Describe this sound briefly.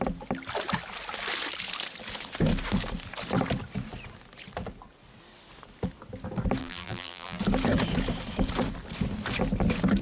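Irregular splashing and sloshing of water at the side of an inflatable fishing boat, in uneven surges, with scattered knocks and rustles of fishing gear being handled.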